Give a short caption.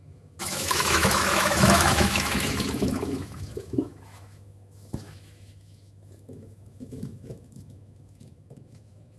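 Ice cubes and potato sticks clinking with a light ringing against a ceramic bowl of water.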